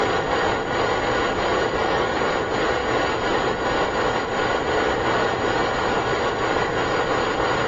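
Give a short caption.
Two metal fidget spinners, one brass and one copper-and-brass, spinning steadily on their bearings on a wooden desk, giving a continuous whirring hum with a fast fine flutter; the spinning spinners vibrate against the wood, which makes the sound louder.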